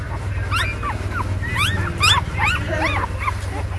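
Newborn puppies whimpering and squeaking: many short, high calls that rise and fall in pitch, thickest between about a half and two and a half seconds in, over a steady low hum.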